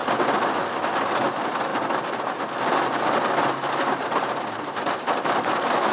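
Rain falling on the roof and windshield of a parked truck, heard from inside the cab: a steady rush made of many small drop hits.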